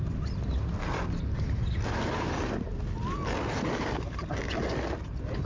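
Rustling and scraping of a cardboard box of apples being handled and pawed at by macaque monkeys, in long noisy stretches, with one short rising-and-falling squeak about three seconds in.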